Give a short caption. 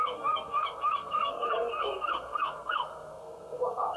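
Seagulls calling.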